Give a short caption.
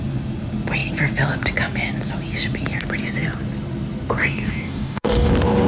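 A woman whispering and speaking softly.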